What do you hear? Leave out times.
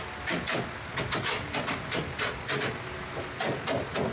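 Steel trowel scraping and tapping on the back of a 30 × 60 cm ceramic tile as cement mortar is spread over it.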